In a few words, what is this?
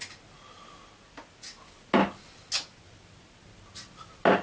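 dartboard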